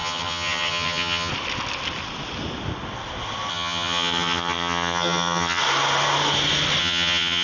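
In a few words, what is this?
car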